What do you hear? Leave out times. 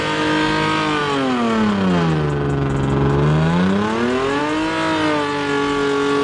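Infiniti G35 coupe's V6 revving hard through a burnout, its rear tyres spinning in smoke.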